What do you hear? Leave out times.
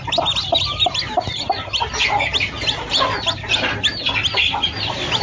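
Broody hen clucking in repeated bursts while sitting on her eggs and newly hatched chicks, with a steady high, rapid chirping throughout.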